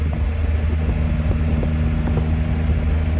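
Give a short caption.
Can-Am Spyder F3's Rotax 1330 inline three-cylinder engine running loud under way, heard from the rider's seat.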